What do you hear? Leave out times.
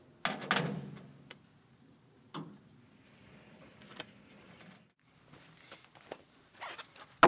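Wooden knocks and clatter of freshly sawn boards being handled on the bed of a small portable band sawmill.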